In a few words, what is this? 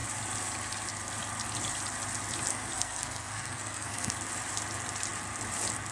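water spray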